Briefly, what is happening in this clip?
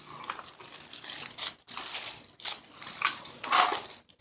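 Plastic packaging crinkling and rustling in irregular bursts: a clear plastic tray and plastic bags of action-camera mounts and accessories being handled, with light knocks and short silent gaps between.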